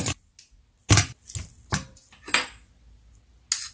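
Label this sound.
spoon and bowl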